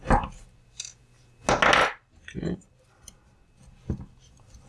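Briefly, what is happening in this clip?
Scattered light clicks, taps and rubbing of a hex driver and small plastic parts as an RC crawler's front axle is unscrewed and taken apart on a wooden bench.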